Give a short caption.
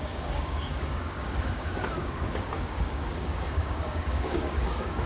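Steady low rumble with faint emergency-vehicle sirens wailing, rising and falling in pitch, and a few brief knocks.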